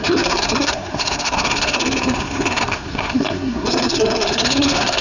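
Pencil shading on paper: rapid back-and-forth strokes in long runs of scratchy hiss, with short pauses about a second in and about three and a half seconds in.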